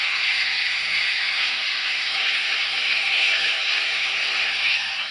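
Corded jigsaw cutting through PVC pipe: a steady rasping cut with a motor whine that comes in about one and a half seconds in. Near the end the motor winds down, its pitch falling, as the saw is switched off.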